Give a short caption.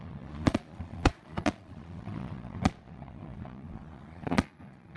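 Aerial firework shells bursting in a rapid, irregular series of sharp bangs.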